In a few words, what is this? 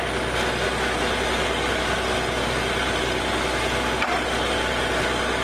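drilling rig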